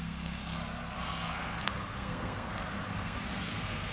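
A steady low engine hum with a noisy, traffic-like wash over it, and a couple of light clicks about two seconds in and near the end.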